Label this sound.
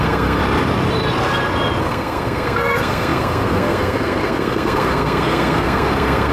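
motorcycle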